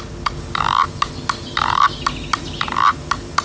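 Notched bamboo tube scraper played with a thin stick, in a steady rhythm: a rasping scrape along the notches about once a second, each followed by two or three sharp taps on the tube.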